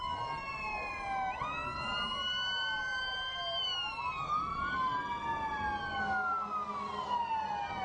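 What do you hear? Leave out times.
Several emergency vehicle sirens wailing at once from passing fire apparatus, their tones rising and falling slowly and overlapping out of step.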